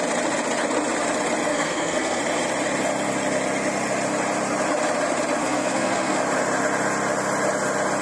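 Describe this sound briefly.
The small petrol engine of an ARPAL branch chipper runs steadily under load while long branches are fed into its chute and cut. Its low tone shifts a few times along the way.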